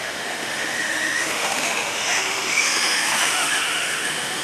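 Motor and gear whine of a Kyosho Optima Mid radio-controlled 4WD buggy driving across grass. The pitch rises and falls with the throttle, and it is loudest about three seconds in.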